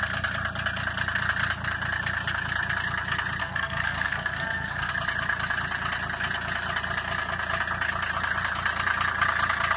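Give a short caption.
Mercedes-Benz W460 G-Wagen 300 TD turbodiesel engine idling steadily at an even rhythm.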